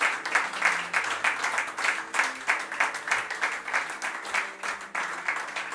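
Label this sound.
applause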